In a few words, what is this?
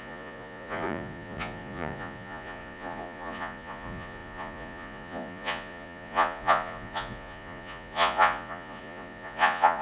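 copper pipe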